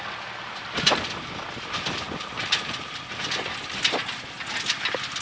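Kolb Firestar 2 ultralight rolling out after landing on a bumpy grass strip: a sharp knock about half a second in, then irregular knocks and rattles from the landing gear and airframe over the bumps, with a faint steady tone beneath.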